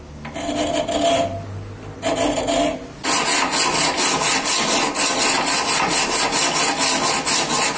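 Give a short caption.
Flat hand file rasping across the edge of a 5160 carbon-steel karambit blade held in a vise: about eight slow, separate strokes.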